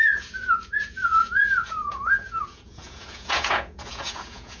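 A person whistling a short, wandering tune that ends a little before halfway through, then a short rustle of paper as a page is turned.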